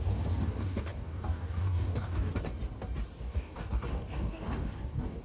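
Hiroshima Electric Railway 800-series tram no. 808 passing at close range: a steady low rumble of the car running on the rails, with irregular clicks and clunks of its wheels over the track.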